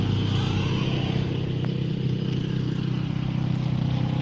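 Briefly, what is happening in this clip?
A motor engine running steadily with a low hum.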